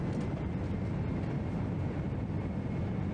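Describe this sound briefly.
Inside the cabin of a Boeing 767-300ER during the takeoff roll: the twin turbofan engines spool up to takeoff thrust with a steady loud rumble.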